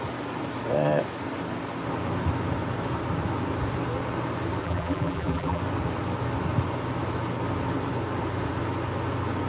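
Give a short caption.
Electric fan running steadily in the room, a constant low hum with a light hiss.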